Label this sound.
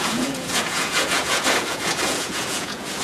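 rubbing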